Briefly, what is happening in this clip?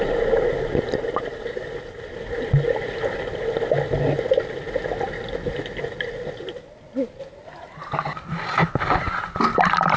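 Underwater sound of people plunging into a swimming pool, picked up by an action camera under the water.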